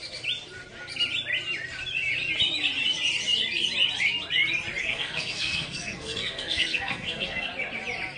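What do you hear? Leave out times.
Several caged greater green leafbirds (cucak ijo) singing at once: a dense, unbroken stream of fast overlapping chirps, trills and whistled phrases.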